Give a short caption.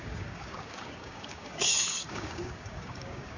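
Steady low rumble of wind and shallow sea water washing over sand.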